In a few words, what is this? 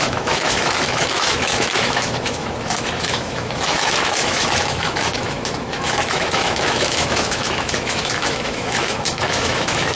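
plastic bag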